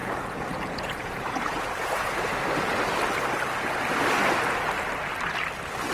Plage de la pointe de l'Ardre pas de vent sur le lac, un bateau à moteur passe, plusieurs minute après l'onde aquatique de sa trainée vient faire déferler des vagues sur le rivage.